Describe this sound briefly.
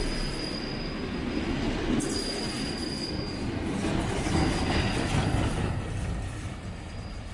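Steam train hauled by locomotive 431.032 running past, a steady rumble of the coaches on the rails with high, thin wheel squeal coming and going.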